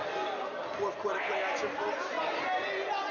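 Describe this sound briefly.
Basketball game sounds in a gymnasium: several voices from players, benches and spectators overlapping throughout, with a basketball bouncing on the hardwood court.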